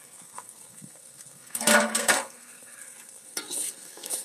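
A metal spoon stirring and scraping through carrots and potatoes in a large aluminium pot of brown stew sauce, over a steady low sizzle. One loud stroke comes about two seconds in, then a few shorter scrapes near the end.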